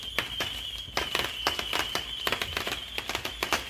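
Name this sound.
fireworks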